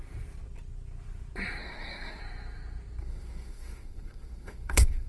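Tarot cards handled and laid out on a tabletop, with one sharp tap of a card or the deck against the table about four and a half seconds in. A short hum-like voice sound about one and a half seconds in.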